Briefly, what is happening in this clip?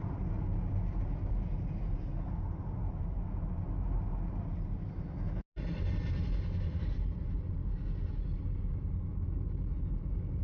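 Long double-stack intermodal freight train rolling past: a steady low rumble of wheels on rail.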